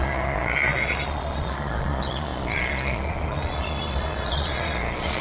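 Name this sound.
sheep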